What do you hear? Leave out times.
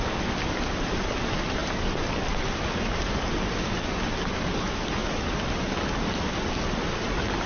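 Steady rain falling: an even hiss with scattered ticks of single drops.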